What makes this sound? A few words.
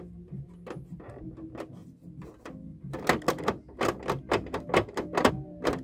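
plastic toy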